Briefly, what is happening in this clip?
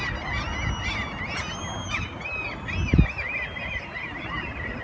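A flock of birds calling, many short calls overlapping without a break, over a steady low background noise, with a few dull knocks.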